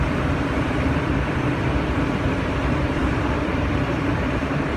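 Mobile crane's diesel engine running steadily under load while it holds a walkway section on its hook, a constant low drone.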